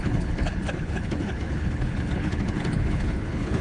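Mercedes G-class off-roader's engine running as it drives over a rough railway track bed, with a steady low rumble and many irregular knocks and jolts from the wheels running over the sleepers.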